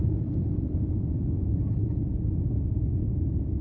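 Steady low roar of a jet airliner's engines and airflow heard inside the passenger cabin as the plane climbs away after takeoff.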